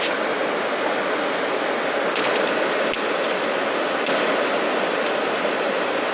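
Steady airliner cabin noise, air and engine noise inside an Airbus A380 descending to land, with one sharp click about two and a half seconds in and a couple of fainter ticks.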